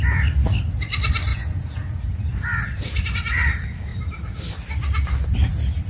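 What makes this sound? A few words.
goat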